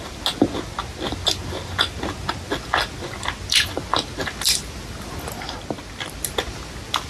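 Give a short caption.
Close-up mouth sounds of a person chewing a soft Indian sweet: quiet, irregular wet clicks and smacks.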